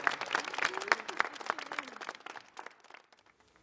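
Applause from a small crowd clapping by hand: a dense run of claps that thins out and dies away about three seconds in.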